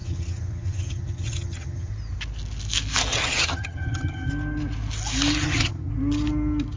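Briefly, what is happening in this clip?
Dry onion skin being peeled and torn off with a small knife, giving two loud papery crackling tears.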